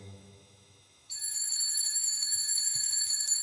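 Church altar bell rung rapidly and continuously: a bright, high ringing that starts suddenly a little over half a second in and holds evenly for about three seconds.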